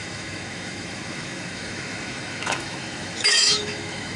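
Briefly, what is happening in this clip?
Freshly annealed brass cartridge cases dropping from the annealer's wheel into an aluminium pan.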